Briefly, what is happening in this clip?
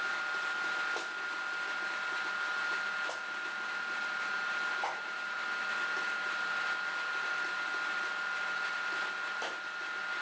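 Wood lathe running with a steady motor whine while sandpaper is held against the spinning wooden piece, a rubbing hiss.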